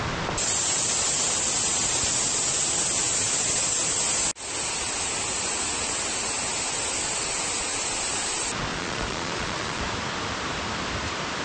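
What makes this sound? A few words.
stream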